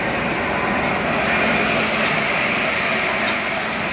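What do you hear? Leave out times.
A tractor engine running steadily, with dense, even machine noise and no break.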